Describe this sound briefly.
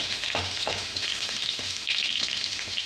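Chopped green chillies sizzling and crackling in hot oil in a metal kadhai, stirred and scraped with a metal spatula.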